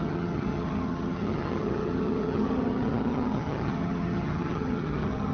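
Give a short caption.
Sportbike engine running at high, fairly steady revs, its pitch slowly rising and falling several times as the throttle is rolled on and off, with heavy wind noise on the microphone.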